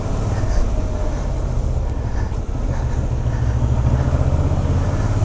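Suzuki V-Strom motorcycle engine running at low revs while riding slowly through town, with wind and road noise over it; the engine note picks up near the end.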